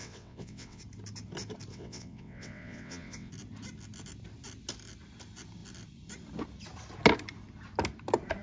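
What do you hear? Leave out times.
Steel socket on a long extension clanking and scraping against metal while fuel-tank mounting bolts are started.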